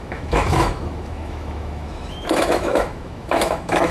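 Metal cutlery in a kitchen drawer clinking and rattling as a hand rummages through it for a fork, in a few short clatters that grow busier near the end, after a single knock about half a second in.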